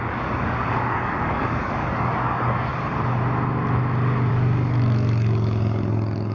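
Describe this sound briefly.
Steady low engine drone throughout.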